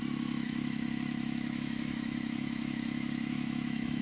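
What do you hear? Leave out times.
Triumph Daytona 675's inline three-cylinder engine, very loud through an SC Project replica exhaust with a custom baffle, idling steadily.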